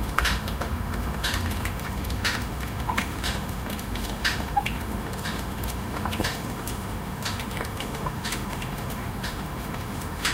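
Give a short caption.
A cat eating wet cat food slices in gravy from a plastic bowl: irregular small clicks and smacks of chewing.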